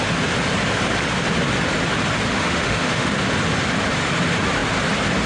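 A thin waterfall plunging into a pool, giving a steady, even rush of falling water.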